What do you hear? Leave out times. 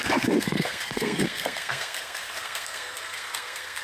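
Bachmann HO-scale Thomas model locomotive running on its track, pulling three small trucks: a steady faint motor whir with light clicking of the wheels.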